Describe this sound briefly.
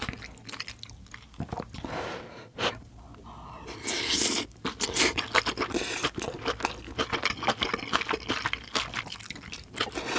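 Close-miked eating: chewing and crunching of kimchi stew with tofu, with wet mouth sounds and chopsticks and a spoon scraping and clicking on the dishes.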